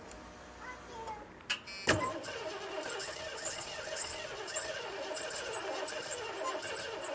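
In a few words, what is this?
engine starter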